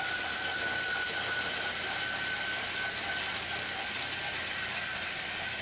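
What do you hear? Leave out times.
Battery-powered Trackmaster toy train motors whirring steadily, with a thin high whine that wavers in pitch as the engines run around the track.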